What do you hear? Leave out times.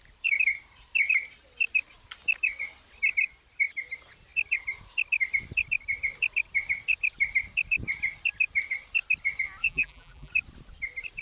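Female quail calls used as a hunting lure.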